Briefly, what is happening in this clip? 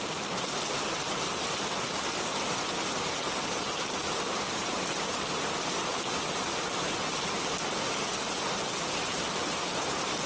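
Heavy rain falling steadily: a dense, even hiss of many drops with fine individual taps.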